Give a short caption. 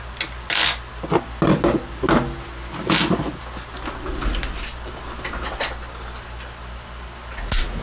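Aluminium heatsink with stepper drives screwed to it being handled on a workbench.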